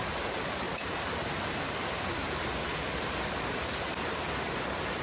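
Mountain stream rushing over rocks, a steady wash of water noise, with a single short click about half a second in.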